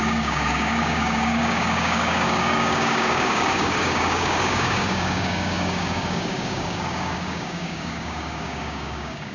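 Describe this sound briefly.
Fire engine's diesel engine. It slows as the truck approaches, its pitch falling.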